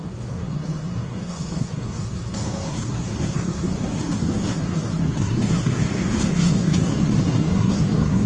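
A motor vehicle's engine hum with a steady hiss, growing gradually louder.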